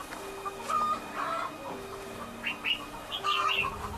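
Chickens clucking: a string of short calls scattered through, over lower drawn-out notes.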